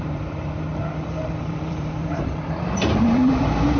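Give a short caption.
Diesel engine of a Mack Granite rear-loader garbage truck idling while a yard-waste cart is banged against the cart tipper.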